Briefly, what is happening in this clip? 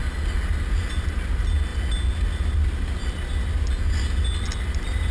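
Wind buffeting the microphone of a recumbent trike's handlebar camera, with a steady low rumble as the trike rolls downhill on asphalt. Faint, scattered high tinkling sits above it.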